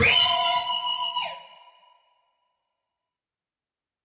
I have no idea if this is sounds real but i hope it does a little. I created this with virtual guitar program. I played with the pitch and volume. Its all free enjoy.
FREE